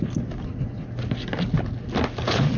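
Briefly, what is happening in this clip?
Scattered rustles and light knocks as a German Shepherd noses through an open box of pet items.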